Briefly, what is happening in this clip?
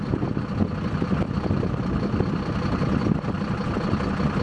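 Tow truck's diesel engine running steadily at idle.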